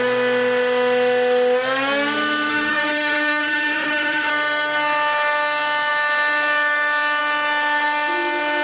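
Small 6090 CNC router cutting a straight border groove into a wooden plaque with a V-bit. The spindle whines steadily and the stepper motors give off a set of steady tones, which glide up in pitch about one and a half seconds in and then hold.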